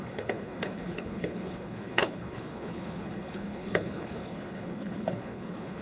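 Small scattered clicks of a Phillips screwdriver turning out the tiny corner screws that hold an iPad 4's LCD, with a few sharper ticks about one and a half, three and a half and four and a half seconds in. A faint steady hum runs underneath.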